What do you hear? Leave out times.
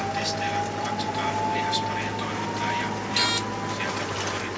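Inside a city bus under way: a steady low engine drone with a thin whine that rises slowly in pitch as the bus gains speed, and light rattles of the interior.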